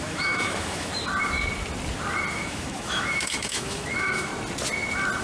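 A crow cawing over and over in a steady series of short, flat calls, with a couple of sharp clicks about halfway through.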